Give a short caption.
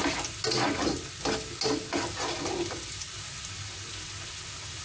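Beaten egg sizzling in hot oil in a non-stick wok and being stirred with a spatula.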